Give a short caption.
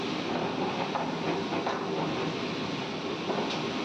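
Rice grains rattling as they tumble in a rotating mesh drum roaster and pour out of its mouth in a steady stream: a dense, continuous rattle of countless small ticks.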